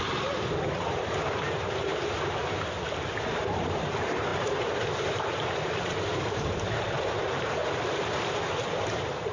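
Sea water sloshing and lapping around inflatable canoes and paddles, with wind buffeting the microphone: a steady, noisy wash.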